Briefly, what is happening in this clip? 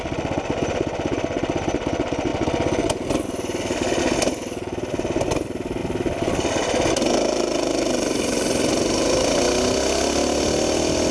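Tillotson 212 Hemi single-cylinder engine on a Coleman CT200u-EX minibike at full throttle.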